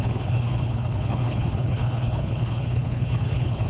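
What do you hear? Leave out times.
Mercedes-Benz Actros truck cruising on the motorway, heard inside the cab: a steady low engine drone with even tyre and road hiss on a smooth road surface.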